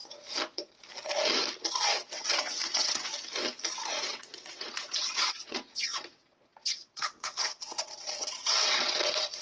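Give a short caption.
A person biting and chewing hard ice, giving loud, dense crunching in quick runs broken by short pauses.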